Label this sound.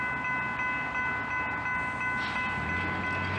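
crossing bell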